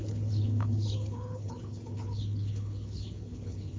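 Hens clucking softly, with short pitched calls and high chirps, over a steady low hum.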